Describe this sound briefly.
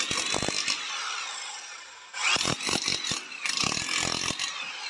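iBell DH10-78 electric demolition hammer with a flat chisel bit hammering into a plastered wall. Two runs.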